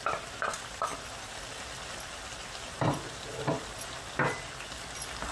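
Spiced pork pickle mixture sizzling in a frying pan as it is stirred with a spoon, which knocks and scrapes against the pan several times.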